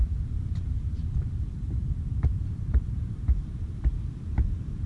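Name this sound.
wind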